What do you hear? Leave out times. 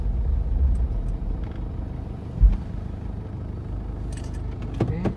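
Car engine and road noise heard from inside the cabin as the car drives.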